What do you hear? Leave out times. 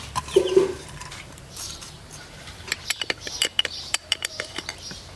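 Metal spoon clinking and scraping against glass dessert cups and a cut-glass dish as crushed biscuit crumbs are scooped and spooned in, in many short, irregular clinks.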